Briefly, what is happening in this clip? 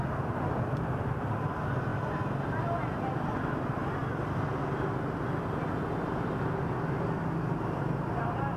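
Dense motorbike traffic heard while riding along with it: a steady rumble of many small scooter engines mixed with wind noise on the microphone.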